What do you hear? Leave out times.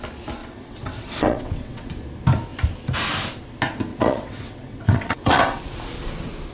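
A metal gallon paint can having its lid pried up with a flat metal tool worked around the rim: a series of irregular metallic clicks and short scrapes.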